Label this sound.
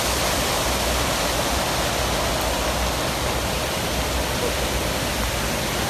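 fountain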